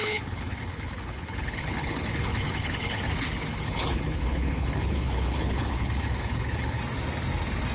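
Diesel engine of an Escort Hydra pick-and-carry crane running close by as it drives up, a low steady rumble that swells slightly mid-way. A vehicle horn toots briefly near the start, and two sharp clicks come about three and a half seconds in.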